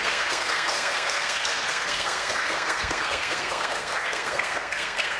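Audience applauding in a lecture hall, a dense steady clapping that eases slightly near the end.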